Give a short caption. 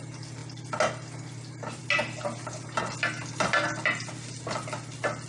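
A wooden spatula stirring and scraping whole dry spices (cardamom pods, cloves, cinnamon stick) frying in a little oil in an aluminium pot, in irregular strokes.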